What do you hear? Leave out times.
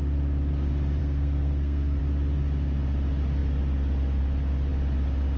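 Steady drone of a 1966 Mooney M20E's four-cylinder Lycoming IO-360 engine and propeller, heard inside the cabin on final approach.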